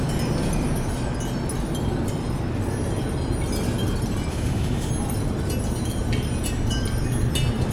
Escher Wyss, Zürich, Sound and the City - Sound and the City #16
Klangliche Intervention im Stadtraum: hohe Klingelgeräusche schärfen die Wahrnehmung für das urbane Soundscape. Unter der Viaduktbrücke ist ein vom Wind bespieltes Klangobjekt angebracht, das den urbanen Raum stark umfärbt. Der enge Strassenzug, der auf die Brücke hinführt, transportiert die Verkehrsgeräusche der Hardbrücke als tiefes Rumpeln, die Ventilatoren der nahen Kehrichtverbrennungsanlage grundieren. Die Rufe eines Kindes wirken zwischen den groben Steinwänden des Viadukts wie in einem Innenraum.
Art and the City: Franziska Furter (Mojo, 2012)
Zurich, Switzerland, July 2012